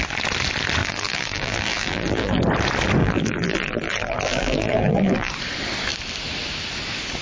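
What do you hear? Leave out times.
Waterfall and pool water heard alternately underwater and above the surface: muffled gurgling and sloshing while submerged, switching several times to the steady hiss of falling water.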